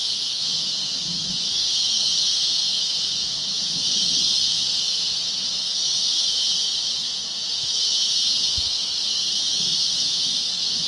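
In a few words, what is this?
insects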